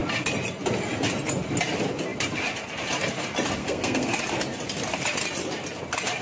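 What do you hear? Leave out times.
Twin-shaft metal shredder running under load, its rotating cutter discs grinding and tearing scrap metal with continuous irregular crunching and cracking over the motor's drone.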